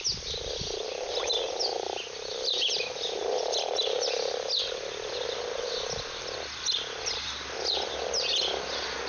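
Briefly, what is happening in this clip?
A breeding chorus of many common frogs: a continuous, pulsing low croaking from males calling during spawning. Quick high chirps run steadily over the chorus.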